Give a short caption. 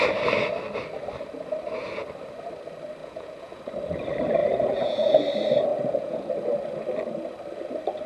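Diver's scuba breathing heard underwater.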